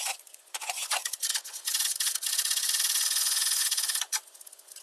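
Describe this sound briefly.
Ratchet wrench clicking as it works a bolt loose on the engine's intake tube, with scattered clicks and clatter of parts being handled.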